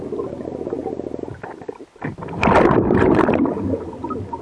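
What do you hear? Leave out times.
Diver breathing underwater through a hookah-system regulator.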